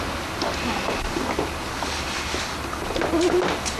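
Soft clicks and knocks of an infant car seat and its straps being handled while a newborn is settled in. About three seconds in comes a brief soft cooing voice.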